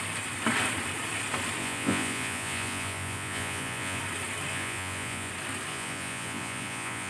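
Chickpea curry sizzling and bubbling steadily in a pan, freshly thinned with a little water. A spoon stirs it, with two light knocks against the pan about a half and two seconds in.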